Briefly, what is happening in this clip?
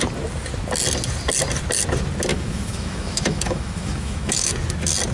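Metal clicks and clinks from a wrench on the bolts of a new lower ball joint, with no steady rhythm.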